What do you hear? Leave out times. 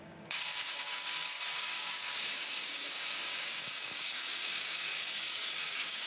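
Bosch angle grinder with a thin cut-off disc cutting through stainless-steel sheet: a steady high whine with a harsh hiss.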